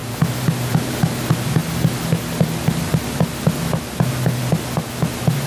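An open hand patting an infant's back through its clothes to bring up a burp: firm, even pats at about four a second that keep going throughout.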